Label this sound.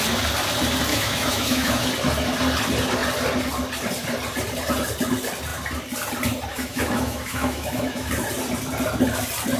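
shower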